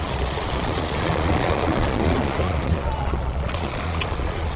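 Small sea waves washing against shoreline rocks, with wind buffeting the microphone in a steady low rumble; a few faint clicks near the end.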